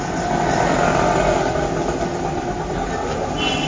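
Steady background hum with no distinct events, at a moderate, even level.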